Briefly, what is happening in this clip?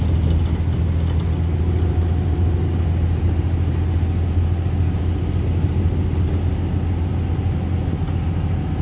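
Bus engine and road noise heard from inside the passenger cabin while the bus travels at speed: a steady low drone.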